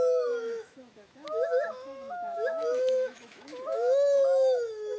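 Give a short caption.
White-handed gibbon whooping.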